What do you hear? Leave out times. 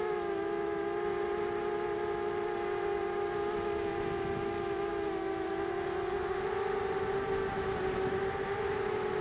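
Brushless motors and propellers of a 250-size quadcopter whining steadily in flight, picked up by its onboard camera.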